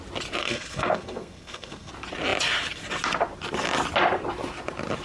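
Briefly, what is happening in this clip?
Pages of a large, thick-paper instruction manual being turned by hand: several rustling swishes of paper.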